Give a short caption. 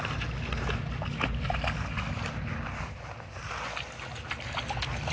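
A dog wading in shallow water, its paws splashing and sloshing, with scattered small drips and splashes over a low steady rumble.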